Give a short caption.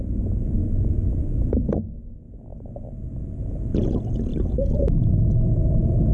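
Muffled underwater rumble of water churning against the camera housing.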